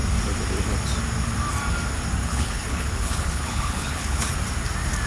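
Outdoor park ambience: steady high-pitched insect trilling with a few faint bird chirps over a low, steady rumble.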